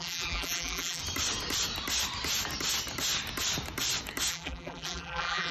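Hand-pump spray bottle squirting water over and over, a quick run of short hisses at about four to five squirts a second.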